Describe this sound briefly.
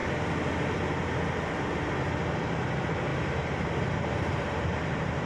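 Steady engine and road noise from inside a moving vehicle.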